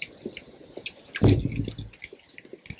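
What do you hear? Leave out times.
Close-miked slurping and chewing of stir-fried instant noodles (Indomie Mi Goreng), with wet, sticky mouth sounds and small clicks.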